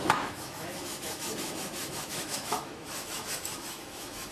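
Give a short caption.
A hand-held wire cake slicer sawing back and forth through a vanilla sponge cake, a steady rasping rub.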